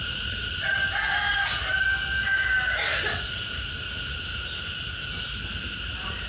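A rooster crowing once, a drawn-out crow starting about half a second in and lasting about two seconds, over a steady background drone of insects.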